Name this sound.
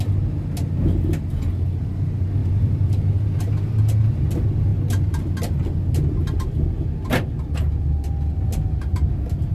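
van engine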